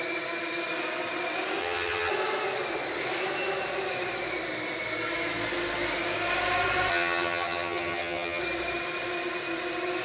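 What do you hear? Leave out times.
Small quadcopter drone's motors and propellers whining in flight, the pitch wavering up and down as the throttle changes.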